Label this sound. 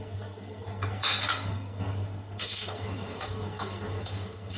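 spatula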